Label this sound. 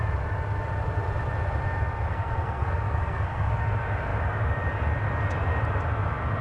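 jet engine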